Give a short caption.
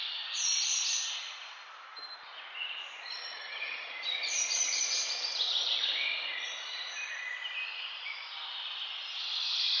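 Several songbirds singing and calling at once, short repeated chirps and trills overlapping one another, over a steady background hiss.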